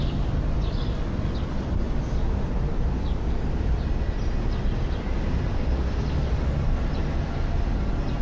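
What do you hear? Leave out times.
Outdoor city background: a steady low rumble with small birds chirping.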